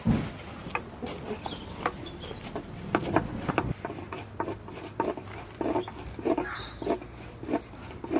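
Hands and a rolled flatbread tapping and rubbing against a wooden cutting board in quick, irregular strokes, with a few short high chirps over them.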